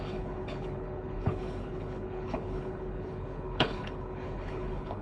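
A knife cutting a baked pancake on a wooden chopping board, with a few light knocks of the blade and pieces on the board and one sharper knock nearly four seconds in, over a steady background hum.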